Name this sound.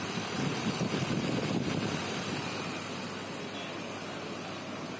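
diesel engine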